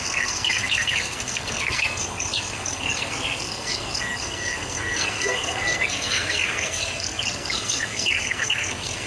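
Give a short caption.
A steady chorus of insects, with a fast pulsed high trill that comes and goes, overlaid by many short, high bird chirps and twitters.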